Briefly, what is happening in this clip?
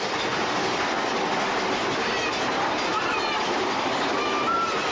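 Mine-train roller coaster cars running along the track with a steady rumble and clatter.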